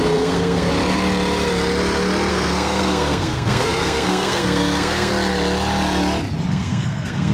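Off-road vehicle's engine held at high revs, its pitch dipping briefly about halfway through and climbing back, then cutting off near the end.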